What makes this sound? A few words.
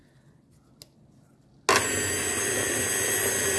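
stand mixer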